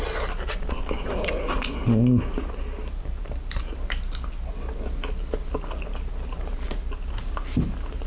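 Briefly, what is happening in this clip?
Close-miked chewing and biting of fried potatoes and other food, with many small wet mouth clicks.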